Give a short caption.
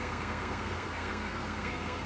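Chevrolet CUCV M1028 pickup's 6.2-litre diesel V8 idling steadily, running on its first start after years of sitting.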